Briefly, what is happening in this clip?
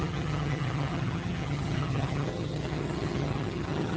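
A car engine idling steadily with a low hum, with faint voices in the background.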